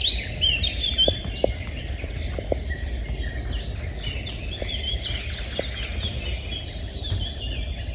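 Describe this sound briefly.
Chorus of several songbirds singing and chirping in wet bog woodland, many overlapping trills and chirps. Occasional short knocks come through.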